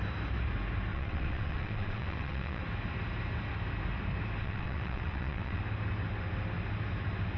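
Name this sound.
construction equipment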